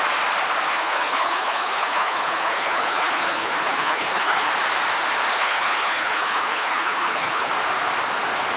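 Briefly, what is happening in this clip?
Steady rush of highway traffic: a convoy of tow trucks and cars passing at speed, mostly tyre and engine noise.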